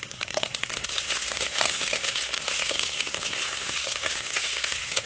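Onion, garlic and ginger spice masala frying in hot oil in a metal kadai, stirred with a metal spatula: a steady sizzle full of fine crackles that grows louder about half a second in.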